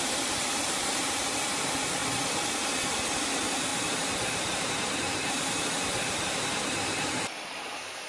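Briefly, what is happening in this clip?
Steady rushing hiss of jet flight noise, as heard from an aircraft filming fighter jets in the air.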